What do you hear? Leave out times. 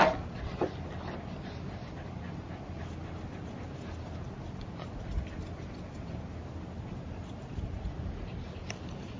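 A dog panting quietly while grooming scissors make a few faint clicking snips, over a steady low background noise.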